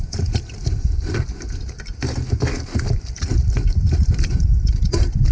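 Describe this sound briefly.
Metal spoon pressing and scraping pitanga fruit against a mesh sieve, working the soft pulp through into the bowl below: irregular clicks, taps and squelchy scrapes over a low rumble.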